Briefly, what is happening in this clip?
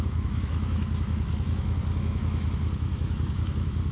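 Can-Am Renegade 1000 R ATV's V-twin engine.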